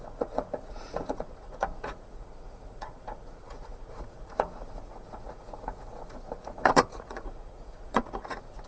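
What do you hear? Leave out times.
Scattered light clicks and taps of a Phillips screwdriver backing out the two screws that hold a shade-curtain retainer track.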